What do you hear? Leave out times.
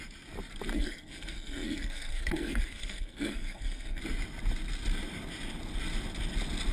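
Wind rushing over the microphone and tyre noise of a downhill mountain bike descending a dirt and grass course at speed, with a few sharp knocks as the bike hits bumps.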